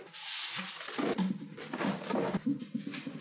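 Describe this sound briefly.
Rolled paper rustling as it is handled and pulled from a drawing tube and opened out, with irregular rubbing and several short knocks from the tube and handling.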